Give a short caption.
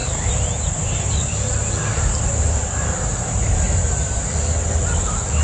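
Steady high-pitched insect drone over a low rumble, with a few faint soft handling noises.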